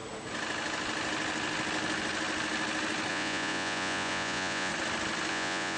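An engine or motor running steadily, giving a high whine and a lower hum over a hiss. It cuts in abruptly about half a second in.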